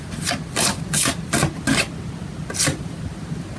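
Deck of angel oracle cards being shuffled by hand: a string of about seven short, crisp card swishes in the first three seconds, then the cards fall quiet.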